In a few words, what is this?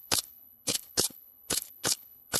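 airsoft pistol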